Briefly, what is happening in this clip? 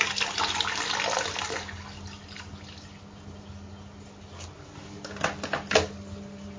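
Twyford Avalon toilet flushed by its lever: a sharp clunk, the loudest moment.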